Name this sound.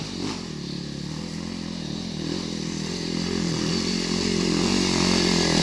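motorcycle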